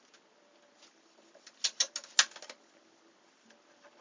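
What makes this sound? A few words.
spray can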